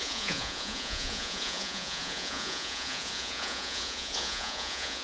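Steady water noise inside a deep stone well: an even rushing hiss of trickling and splashing water.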